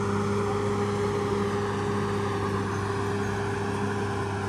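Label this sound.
bulldozer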